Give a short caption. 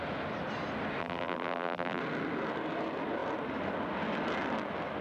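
F-16 fighter jet flying a hard-banking display pass with its afterburner lit.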